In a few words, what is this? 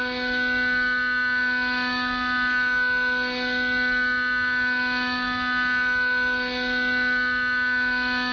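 milling machine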